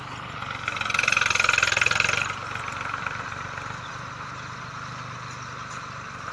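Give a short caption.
Tractor's diesel engine running steadily as it pulls a wheel rake through loose paddy straw.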